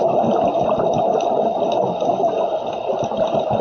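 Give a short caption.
Underwater water noise picked up by a camera in a dive housing: a steady rushing that swells and ebbs unevenly.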